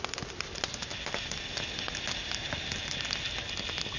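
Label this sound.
pouring water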